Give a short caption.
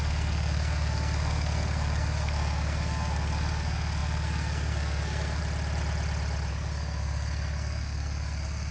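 1971 Volkswagen Super Beetle's air-cooled flat-four engine idling steadily, heard close up in the open engine compartment.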